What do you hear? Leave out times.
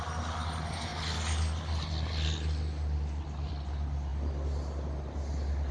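Indian Railways express train passing: the diesel locomotive's engine drones low and steady.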